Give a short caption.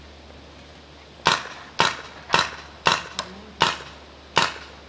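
Paintball marker firing.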